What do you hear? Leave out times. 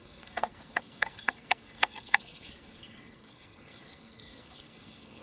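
Knife cutting through the crisp, scored rind of a roasted pork tomahawk steak on a wooden board.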